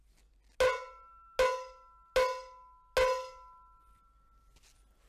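Handheld cowbell struck four times with a wooden drumstick, evenly spaced a little under a second apart, each hit ringing on briefly and the last ringing longest.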